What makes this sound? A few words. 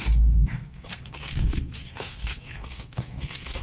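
plastic bag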